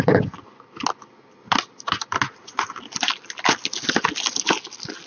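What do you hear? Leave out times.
Hands opening a trading-card pack: a run of irregular crinkles, rustles and clicks as the packaging is handled and the graded card inside is pulled out.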